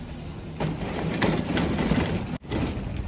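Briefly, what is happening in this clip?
Wire shopping trolley being pushed along.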